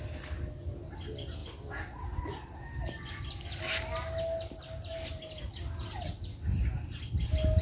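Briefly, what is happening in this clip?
Birds calling.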